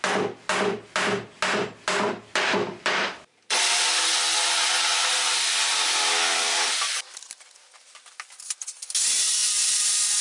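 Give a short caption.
Claw hammer driving nails into pallet-wood boards.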